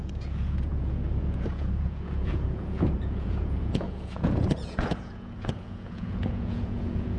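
Knocks and clunks as a Yamaha Raptor 660 ATV is rolled down off a pickup truck bed onto pavement, loudest about four and a half to five seconds in, over a steady low rumble.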